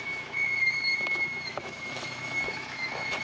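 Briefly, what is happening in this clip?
Jeep's brakes squealing in one long, steady, high-pitched squeal as it creeps down a steep dirt track under braking, over the low rumble of its engine.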